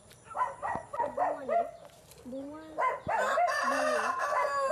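Chickens clucking in short runs, then a rooster crowing for about two seconds from about three seconds in.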